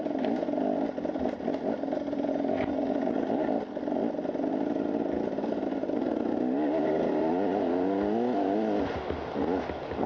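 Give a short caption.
Husqvarna TE 300 enduro motorcycle's engine running under fairly steady throttle while riding off-road.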